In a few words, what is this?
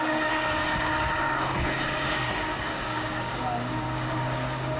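model boat motor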